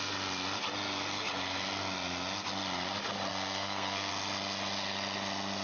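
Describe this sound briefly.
A tractor's diesel engine running flat out under heavy load as it drags a weight-transfer pulling sled, with black smoke from the stack.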